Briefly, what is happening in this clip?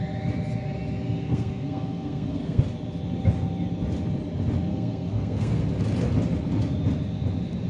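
Electric tram heard from inside while running on street track: a steady low rumble of wheels on rail.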